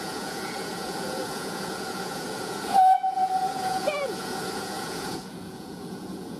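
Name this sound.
steam locomotive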